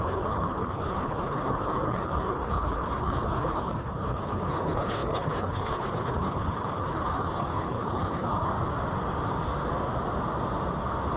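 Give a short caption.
Steady background din of a large, crowded exhibition hall: many people moving and talking at a distance, blended with the hall's own noise.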